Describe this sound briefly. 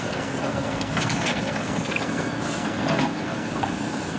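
Hidromek backhoe loader's diesel engine running under hydraulic load as the backhoe bucket digs through broken asphalt.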